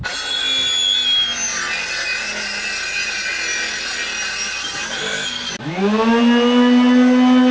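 Cordless circular saw cutting through a plywood sheet. About five and a half seconds in it cuts off abruptly, and a palm sander starts up, its hum rising in pitch as the motor spins up and then running steadily.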